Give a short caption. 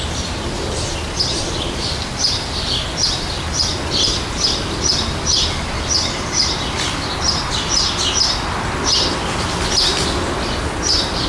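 Summer outdoor ambience.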